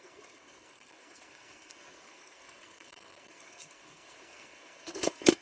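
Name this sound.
cup lid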